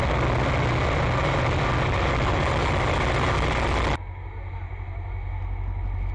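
Norfolk Southern diesel locomotives passing close by: heavy engine rumble and wheel noise, with the tail of a horn blast cutting off at the start. About four seconds in, the sound cuts abruptly to the quieter low diesel rumble of another train approaching, which grows louder toward the end.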